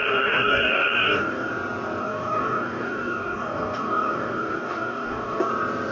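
Custom lightsaber's Ultrasound 2.1 sound board playing through its in-hilt speaker: a loud, noisy saber effect burst of about a second and a half as the hilt is moved onto its stand, then the steady idle hum of the lit blade.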